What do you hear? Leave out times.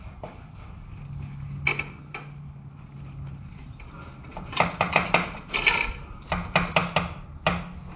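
Hand tools clicking and clinking on the metal shifter linkage of a motorcycle: a few single clicks.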